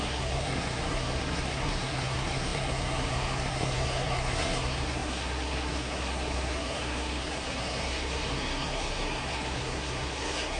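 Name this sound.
engine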